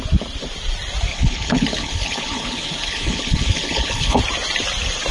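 Irregular knocks and thumps on a wooden boat, with a few sharper clicks, as a small catfish is reeled in and lifted aboard, over a steady faint high hiss.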